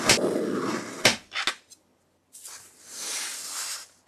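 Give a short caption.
A knife slicing again and again through a packed block of kinetic sand.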